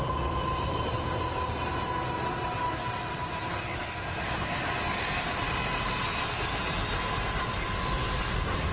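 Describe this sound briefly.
Container freight train led by NR class diesel-electric locomotive NR6, its loaded container wagons rolling close by with a steady rumble and clickety-clack of wheels over the rail joints.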